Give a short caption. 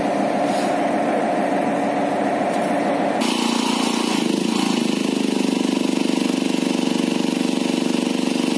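Truck-mounted crane's engine running steadily at idle.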